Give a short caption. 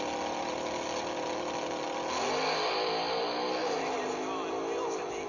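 Recorded drag-racing funny car engine played through a toy display base's small built-in speaker.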